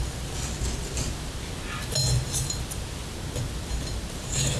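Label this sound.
glass vase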